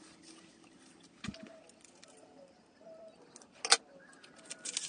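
Paper pages of a handmade junk journal being handled: soft rustling and light taps, with one sharp tap about four seconds in and louder rustling near the end.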